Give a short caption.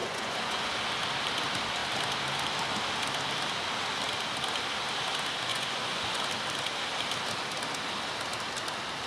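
An OO-gauge model train running on the layout track, a Class 56 diesel model hauling coal hopper wagons: a steady hissing rattle of wheels on rail with rapid fine clicks and a faint steady whine.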